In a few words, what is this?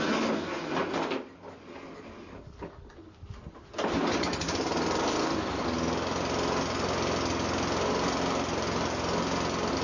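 lawn mower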